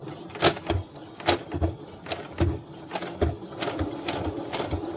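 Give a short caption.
Electric sewing machine stitching: a steady motor hum with clicks from the needle.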